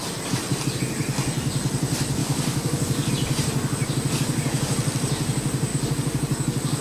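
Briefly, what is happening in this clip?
A cluster of honey bees hums steadily.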